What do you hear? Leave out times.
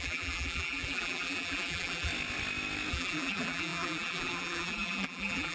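Flathead single-cylinder racing kart engine running hard, recorded onboard, its pitch rising and falling as the kart goes through the turns, with the engines of the surrounding karts mixed in.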